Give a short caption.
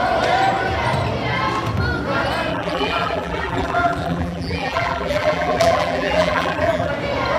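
Basketball dribbled on a hardwood gym floor, the bounces echoing in the large hall, over a steady mix of indistinct voices from players and onlookers.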